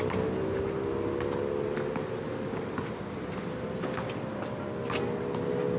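A steady buzzing hum with a slightly wavering pitch, and faint sharp knocks about once a second, typical of a basketball bouncing on the outdoor concrete court.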